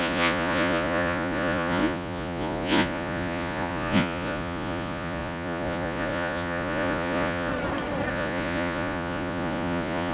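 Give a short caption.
Buzzing of a flying insect, steady but wavering in pitch, over scattered sharp clicks and taps.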